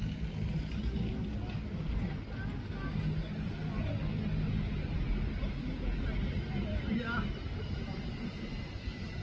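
Outdoor ambience: a steady low rumble, like traffic or wind on the microphone, with faint voices in the distance.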